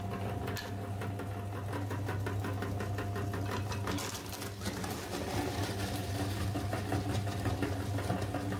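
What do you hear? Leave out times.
Electric meat grinder's motor running with a steady hum while hard lollipop candy crunches and cracks in its auger, a dense rapid crackle over the drone.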